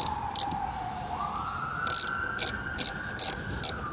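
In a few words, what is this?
hose clamp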